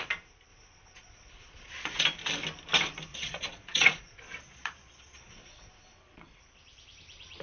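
Hard plastic clicks and rattles of a battery-powered knapsack sprayer's hose fitting and cap being handled and twisted, with one click near the start and a quick run of clicks about one and a half to three and a half seconds in.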